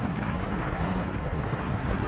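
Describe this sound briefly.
Light high-wing airplane in flight: engine and propeller running steadily under a heavy rush of wind on the microphone. Level and pitch stay constant throughout.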